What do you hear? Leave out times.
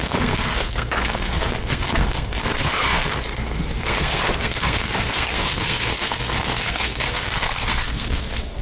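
Plastic cling film crinkling and rustling irregularly as a soft dough is kneaded and pressed by hand inside a double layer of wrap.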